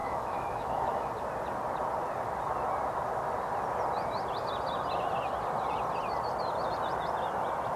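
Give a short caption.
Small songbirds chirping in scattered bursts of short, high calls over a steady background hiss.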